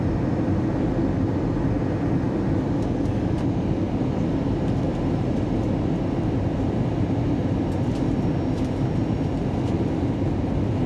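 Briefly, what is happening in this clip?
Cabin noise inside an Airbus A320 airliner on descent: the steady drone of engines and airflow, with faint steady tones above it.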